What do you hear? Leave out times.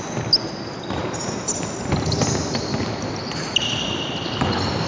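Basketball bouncing on a gym court during a drill, with players' sneakers squeaking in short high chirps and a few sharp knocks.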